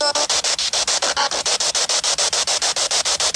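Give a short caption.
Spirit box sweeping through radio stations.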